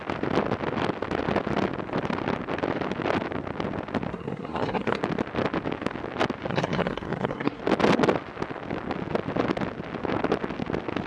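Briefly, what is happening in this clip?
Wind buffeting the microphone on a moving Yamaha XJ900 Diversion motorcycle, a steady rushing noise with constant gusts over the bike's road and engine noise.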